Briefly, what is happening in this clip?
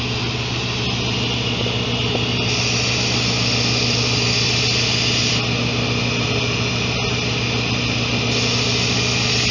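Belt grinder running with a steady electric-motor hum while a carbon steel knife blade is sharpened on its abrasive belt.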